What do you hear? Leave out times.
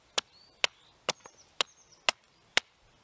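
Carving axe chopping a wooden spoon blank held on a tree stump.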